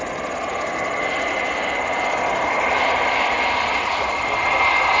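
Jet engines of a Lufthansa Airbus A320-family airliner on landing approach: a steady rushing noise with a thin high whine over it, growing louder as the aircraft nears and flares over the runway.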